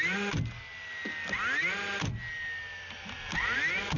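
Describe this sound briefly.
DeWalt framing nailer driving 3-inch galvanized nails into wooden siding boards. About five sharp shots, each preceded by a short rising whine, plus a few lighter knocks.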